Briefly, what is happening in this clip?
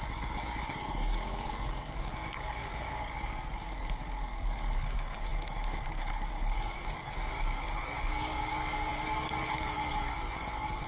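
Dirt bike engine running, its pitch rising and falling as the throttle opens and closes.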